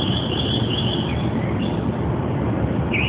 bird singing and chirping verious car alarm sounding songs in brooklyn - with occasional street noises such as sirens